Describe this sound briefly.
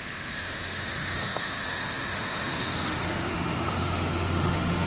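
Steam locomotive 734, a 2-8-0, with a steady low running sound.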